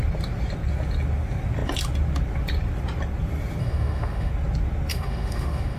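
A person chewing a mouthful of food up close, with a few sharp clicks of a metal fork against the plate, over a low steady hum.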